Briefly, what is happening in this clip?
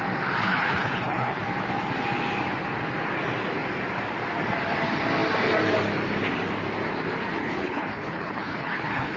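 Steady road-traffic noise inside a road underpass, a continuous rush of passing vehicles that swells a little now and then.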